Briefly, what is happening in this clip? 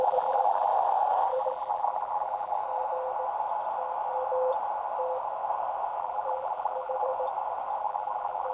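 Shortwave receiver audio of a Morse code (CW) signal: a thin tone of about 500 Hz keyed in dits and dahs, sitting weakly under a steady hiss of band noise.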